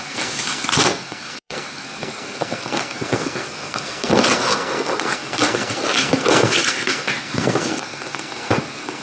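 A cardboard box being handled and opened: irregular scrapes, taps and rustles of the cardboard as its flap is pulled open.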